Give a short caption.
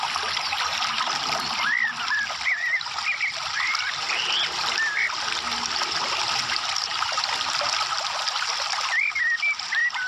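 A steady trickle of water, with short high bird chirps a few times.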